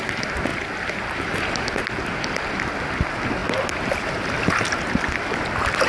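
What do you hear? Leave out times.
Shallow loch water sloshing and splashing around a pike being held in it at the bank, with scattered small clicks and rustles.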